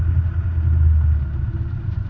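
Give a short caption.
Robin DR400 light aircraft's piston engine and propeller running at low power while taxiing, a steady low drone heard inside the cockpit.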